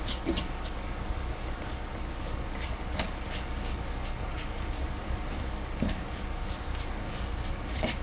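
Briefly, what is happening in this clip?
Paintbrush bristles dabbing and scratching paint onto a sculpted model tree: an irregular run of small scratchy ticks, heard over a steady low hum.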